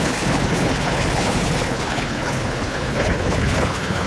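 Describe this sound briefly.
1993 Jeep Grand Cherokee's 5.2 V8 running steadily as the SUV drives past and away over loose sand and gravel, with a constant rushing tyre noise and small stone ticks over it.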